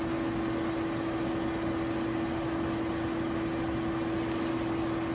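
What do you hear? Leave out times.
Steady machine hum with one strong tone from the lab equipment, with a few brief light rattles as PLA plastic pellets are tipped from a metal spatula into the rheometer's sample ring.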